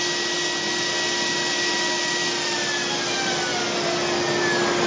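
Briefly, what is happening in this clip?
CNC router spindle and shop dust collector running together, a steady whine over a loud rushing hiss.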